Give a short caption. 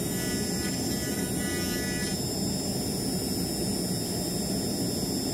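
Laguna iQ CNC router's spindle running with a steady high whine as a 60-degree V-bit carves into a wooden board at 100 inches per minute, over a steady loud rushing noise.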